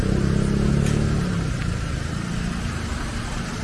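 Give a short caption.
A motor vehicle drives past close by on a city street.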